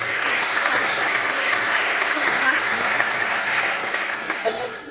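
Audience applauding, starting suddenly and dying away about four and a half seconds in.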